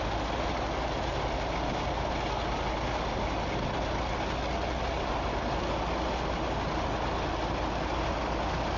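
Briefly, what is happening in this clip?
Automatic bus wash running: vertical rotating brushes scrubbing along a minibus's body with water spraying, a steady rushing wash noise over a low machine rumble.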